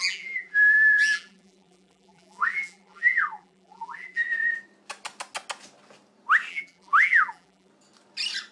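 A cockatiel whistling: a string of clean whistled notes, some rising, one held, several rising and falling in the shape of a wolf whistle. A quick run of clicks comes about halfway through.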